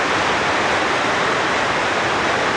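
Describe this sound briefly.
River rapids: high water rushing and churning over rocks, a steady, even rush of whitewater.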